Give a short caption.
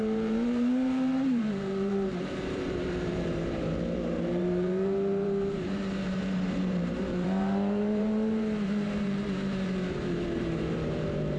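Sportbike engine running under way, its pitch repeatedly climbing and falling with the throttle.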